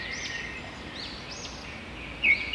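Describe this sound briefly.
Forest birds singing.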